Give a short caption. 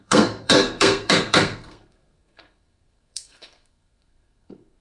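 Claw hammer striking a chisel.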